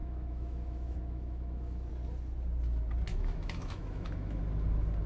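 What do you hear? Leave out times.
DAF DB250 double-decker bus's diesel engine idling.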